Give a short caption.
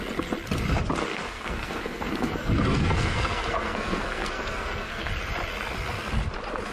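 Mountain bike running fast over rough trail: steady wind rush on the microphone, with tyre noise and many knocks and rattles as the bike hits bumps.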